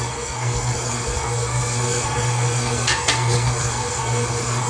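KitchenAid Artisan stand mixer running steadily as it kneads a batch of pizza dough in its steel bowl, a steady motor hum, with two short ticks about three seconds in.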